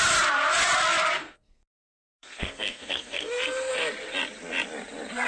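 African elephant trumpeting, a loud brassy blare that cuts off about one and a half seconds in. After a short silence, a greater one-horned rhinoceros makes grunting, snuffling sounds with one brief squeaky call.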